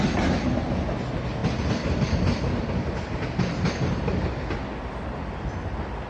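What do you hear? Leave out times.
Southeastern Class 395 electric multiple unit pulling out past the platform: its traction motors whine, rising in pitch as it accelerates, over a steady rumble of wheels on rail with some clicking over joints.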